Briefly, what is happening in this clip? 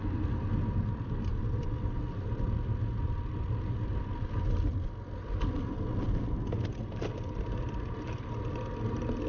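Wind rushing over the microphone of a camera on a moving road bicycle, with low road and tyre rumble.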